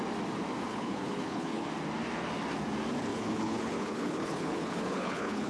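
Several BriSCA F1 stock cars' V8 engines running together at racing speed, a loud, steady, dense engine noise with pitches wavering as the cars accelerate and lift around the oval.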